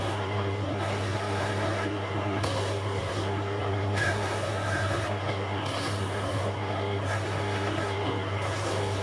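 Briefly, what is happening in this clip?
Wood lathe running with a steady low hum while a turning chisel scrapes and cuts the spinning wooden spindle.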